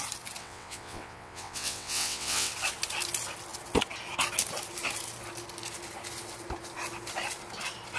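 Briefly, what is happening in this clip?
A bulldog at play in dry leaves.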